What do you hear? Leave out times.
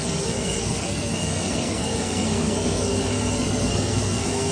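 Steady machinery noise.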